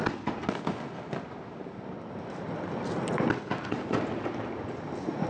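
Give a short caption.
Aerial firework shells bursting.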